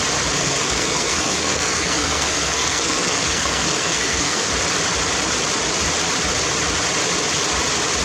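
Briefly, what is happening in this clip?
Small waterfall spilling over rocks into a pool: a steady, even rush of falling water.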